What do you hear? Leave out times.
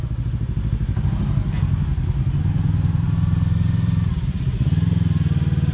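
Kawasaki Teryx KRX 1000's parallel-twin engine working at low speed as the side-by-side crawls up rock ledges, its revs rising and dropping back again and again in uneven surges.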